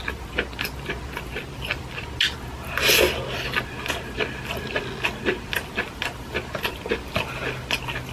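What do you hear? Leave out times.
Close-up chewing and mouth sounds of someone eating corn cheese (sweet corn kernels under melted mozzarella), with many small wet clicks. Now and then a metal spoon knocks on the baking tray.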